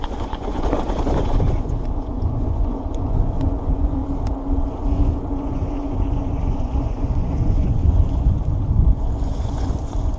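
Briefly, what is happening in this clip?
Bicycle riding over a dirt and gravel road, with wind buffeting the camera microphone.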